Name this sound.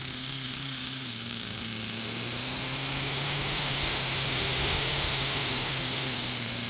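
pulling tractor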